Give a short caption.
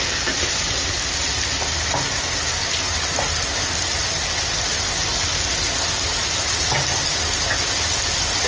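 Onion paste with cumin seeds frying in oil in a non-stick kadai.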